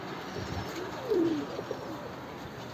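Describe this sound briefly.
Domestic pigeons cooing close by.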